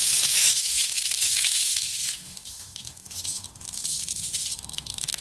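Splash-pad fountain jets spraying water that patters and splashes on wet concrete. The hiss is loud and full of fine droplet ticks, and it dips briefly about halfway through before coming back.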